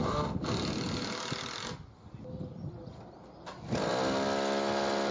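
Electric drill working at a timber wall plate, in two bursts: a rough, noisy run over the first two seconds, then about four seconds in the motor spins up with a quick rise in pitch and runs at a steady whine.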